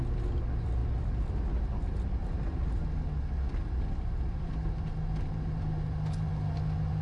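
Lada VAZ 2105 rally car's four-cylinder engine running at low speed, heard through the bonnet along with gravel and road noise; its pitch rises slightly about three seconds in and then holds steady.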